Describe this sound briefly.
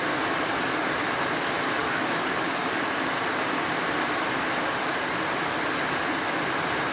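Heavy rain falling steadily on grass and trees, an even, unbroken hiss.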